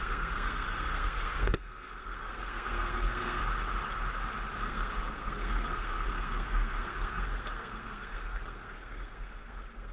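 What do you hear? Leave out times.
Go-kart engine running hard, its pitch rising and falling as the throttle opens and closes through the corners, with steady wind rumble on the microphone.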